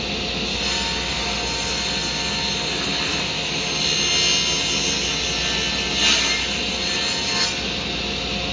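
Table saw running with its blade raised high, cutting through a thin wooden panel from about half a second in until near the end, when the cutting noise stops and the motor runs on alone.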